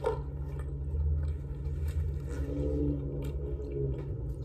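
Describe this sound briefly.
Close-miked chewing of a mouthful of steamed chicken breast sandwich on a soft roll, with many small irregular mouth clicks.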